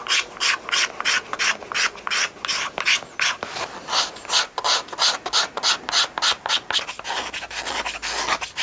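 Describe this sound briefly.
Hand sanding of a leather-stacked shoe heel's edge and rubber top lift with a sanding block, in repeated scraping strokes, squaring the heel edge.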